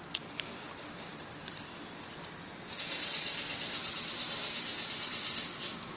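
Insects calling outdoors in one steady, high, thin tone, with a short break about one and a half seconds in. Two light clicks sound about half a second in.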